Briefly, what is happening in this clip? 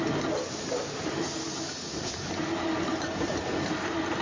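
Semi-automatic aerosol can line running: a steady machine din with continual metallic clinking and clattering over a constant hum.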